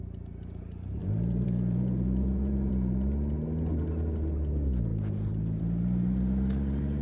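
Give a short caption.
Dodge Neon SRT-4's turbocharged four-cylinder engine heard from inside the cabin as the car is driven. The revs climb as it pulls away and shifts.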